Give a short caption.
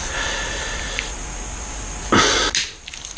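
Light, scattered metallic clicks and ticks of a steel pick and pliers working a circlip out of a Kawasaki KLR650 piston's gudgeon-pin bore.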